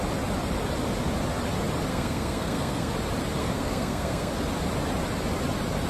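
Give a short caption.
Victoria Falls in heavy flow, a wide curtain of water plunging into its gorge: a loud, steady rush of falling water, unbroken throughout.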